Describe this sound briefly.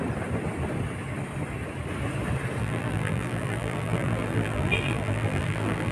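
Motorcycle engine running steadily under a rush of wind while riding along a road. A horn gives short beeps.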